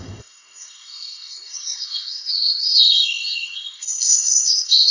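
Small birds chirping in quick, high-pitched notes, becoming louder and busier about halfway through.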